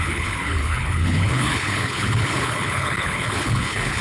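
Loud rush of wind and aircraft engine noise at the open door of a skydiving plane, with heavy low buffeting of the wind on the microphone.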